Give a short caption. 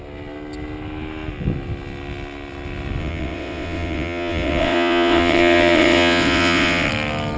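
Glow engine of a radio-controlled Extra 260 aerobatic plane, a YS 120 on a straight pipe, flying passes overhead.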